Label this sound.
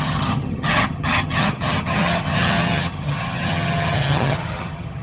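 monster truck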